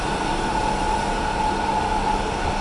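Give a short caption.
Queensland Rail EMU electric train running, heard from inside the carriage.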